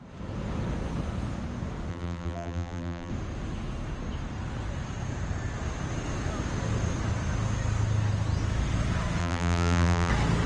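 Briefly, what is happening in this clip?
Road traffic noise.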